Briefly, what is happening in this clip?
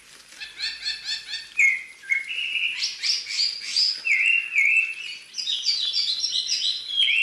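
Birds chirping and twittering in quick, high, repeated notes.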